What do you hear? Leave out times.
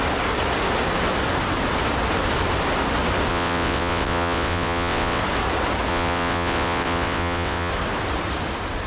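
Steady rush of ocean surf breaking on the shore.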